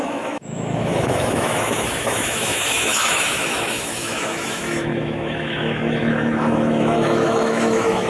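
A red-hot leaf-spring-steel knife blade quenched in water, hissing and sizzling with a few sharp crackles as steam boils off: the steel is being hardened. The hiss starts after a sudden break about half a second in.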